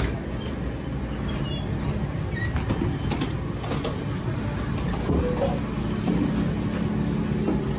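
A steady low mechanical hum with scattered light clicks and knocks, and one sharper knock about five seconds in.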